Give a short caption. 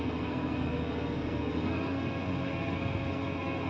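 SANY SY215 hydraulic excavator running steadily, its diesel engine and hydraulic pump heard from inside the cab.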